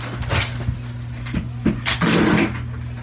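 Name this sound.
keyboard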